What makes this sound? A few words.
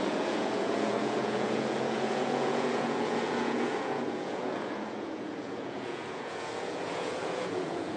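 race car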